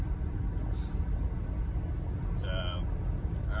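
Steady low road and engine rumble inside a moving car. A voice makes two short sounds, about two and a half seconds in and again near the end.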